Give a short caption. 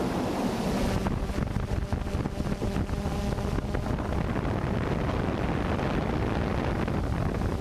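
DJI F550 hexacopter's motors and propellers whining steadily, heard from a camera on the airframe with wind rushing over the microphone.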